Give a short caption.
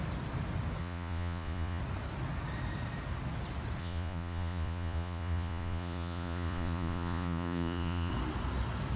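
Outdoor city ambience: a steady low rumble of distant traffic.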